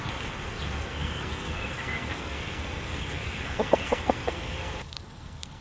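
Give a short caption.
A chicken clucking, a quick run of about five short clucks, over a steady outdoor background with a few faint high chirps.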